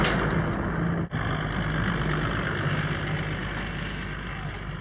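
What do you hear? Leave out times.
Toyota Land Cruiser 80 Series four-wheel drive driving along a sandy bush track. The engine grows louder as it approaches and fades as it moves off, in several clips that cut off abruptly.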